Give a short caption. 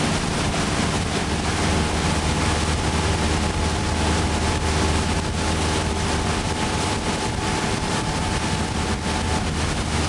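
Motorboat engine running steadily at towing speed, a constant low hum under the rush of the wake and heavy wind noise on the microphone.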